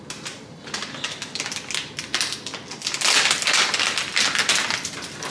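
Hands rummaging among bottles and packages in a kitchen cabinet: a quick run of clicks, knocks and rustles, loudest a little past the middle.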